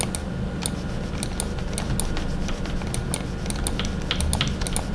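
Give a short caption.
Computer keyboard clicking irregularly in short runs of light key taps, over a low steady hum.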